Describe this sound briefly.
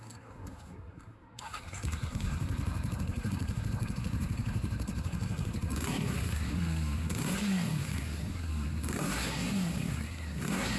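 Honda CB500X's parallel-twin engine breathing through a Black Widow aftermarket exhaust.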